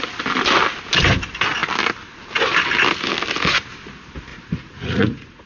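Footsteps crunching in snow, with knocks from a wooden plank door being opened and shut. The sounds die away near the end.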